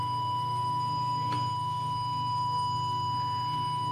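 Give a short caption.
Steady 1 kHz sine test tone from an audio oscillator, feeding the CB transmitter to set its audio deviation, held unbroken over a low hum.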